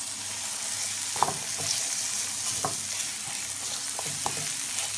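Diced peppers and spring onions sizzling steadily in oil in a frying pan as they are sweated, with a spatula scraping and tapping against the pan about seven times as they are stirred.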